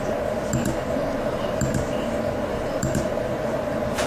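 Computer mouse button clicking, four short clicks about a second apart, some heard as a quick double tick, over a faint steady hum.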